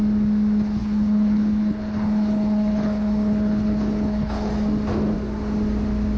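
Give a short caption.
Steady, loud drone of a ship's machinery on a fish-processing deck: a constant low hum with a fainter higher tone above it. Scattered knocks and clatters of fish and tools being handled on the steel table come through it.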